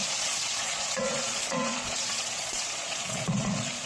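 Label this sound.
frying onions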